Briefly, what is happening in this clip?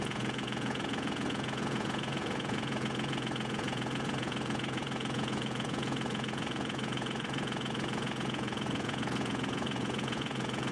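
Engine running at a steady speed while its fuel injection pump is being adjusted by hand.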